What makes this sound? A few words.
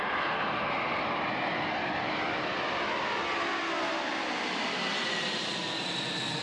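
jet engine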